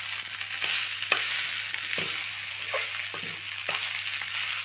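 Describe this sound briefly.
Egg fried rice with vegetables sizzling in a kadai while a spatula stirs it.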